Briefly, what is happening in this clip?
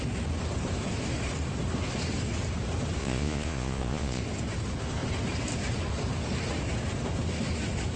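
A long train of hopper wagons passing close by at speed: a steady heavy rumble of wheels on rail with regular clicks over the rail joints.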